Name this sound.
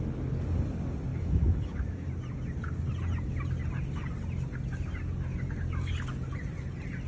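chicken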